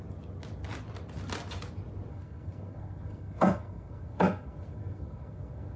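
Soft scuffles, then two sharp knocks just under a second apart: a rabbit's feet landing on the roof of a wooden hideout as it hops across.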